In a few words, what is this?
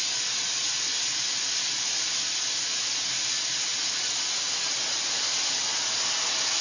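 hiss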